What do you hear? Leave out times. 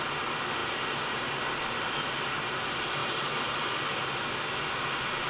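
Steady rushing noise inside a MiG-29 fighter's cockpit in flight: airflow over the canopy mixed with the twin RD-33 turbofan engines, with a faint thin whine above it. The level holds even throughout.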